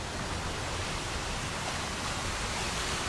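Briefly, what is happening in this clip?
Ocean surf.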